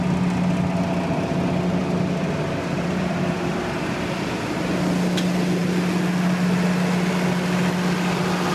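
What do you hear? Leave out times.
Multiquip DCA180SSV portable generator set's diesel engine running at generating speed.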